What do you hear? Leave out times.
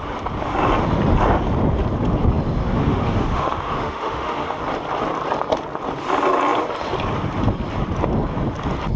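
Mountain bike riding over a rocky dirt trail: wind buffeting the action camera's microphone over the rolling crunch and rattle of the tyres on loose stones.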